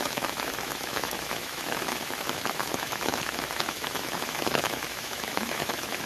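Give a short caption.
Steady rainy-season rain falling, in the later part onto the standing water of a flooded rice paddy.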